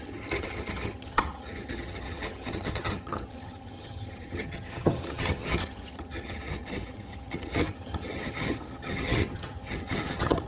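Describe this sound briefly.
Hand carving gouges paring a wooden chair crest rail.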